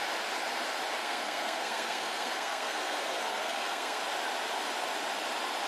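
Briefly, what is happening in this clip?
A stream rushing steadily over rocks, an even hiss of running water.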